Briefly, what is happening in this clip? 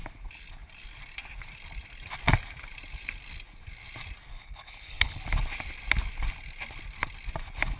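Mountain bike rattling over rocky singletrack, picked up by a GoPro in its housing on the rider's chest: a steady rumble of tyres and frame with many sharp knocks and clunks as it hits rocks and roots.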